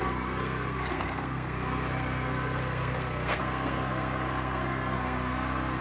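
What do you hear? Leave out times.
Small gas engine on a hydraulic log splitter running steadily as the ram cycles, with a few sharp cracks as logs split.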